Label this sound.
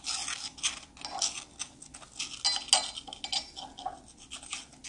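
palette knife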